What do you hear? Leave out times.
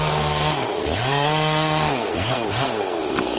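Ported Stihl 046 two-stroke chainsaw running hard in a cut.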